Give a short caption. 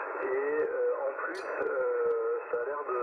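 A voice talking steadily, received over a Yaesu FT-450 HF transceiver in upper sideband. It sounds thin and narrow, with no bass or treble.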